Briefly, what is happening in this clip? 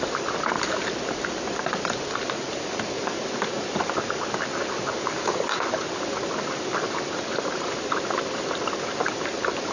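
Water bubbling and trickling steadily, with scattered small clicks and taps.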